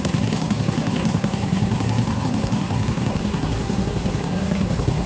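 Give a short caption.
Harley-Davidson touring motorcycle's V-twin idling steadily through aftermarket Vance & Hines High Output Pro Pipe slip-on mufflers.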